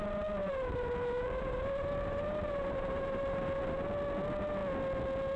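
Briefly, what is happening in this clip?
Racing quadcopter's brushless motors and propellers whining in flight, heard through the onboard FPV camera's microphone.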